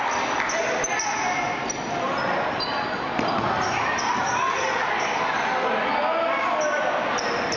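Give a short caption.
Crowd of spectators chattering in a large gymnasium during a basketball game, with a basketball bouncing on the hardwood floor and many short, high-pitched sneaker squeaks from the players.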